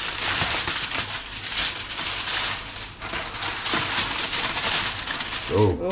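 Aluminium foil being peeled back and crumpled off a foil baking tray, a dense crinkling and crackling throughout. A short vocal exclamation comes in near the end.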